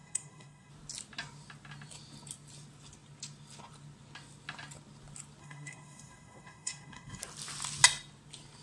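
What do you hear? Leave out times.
A person biting and chewing crunchy food, with scattered short crunches and mouth sounds over a steady low hum.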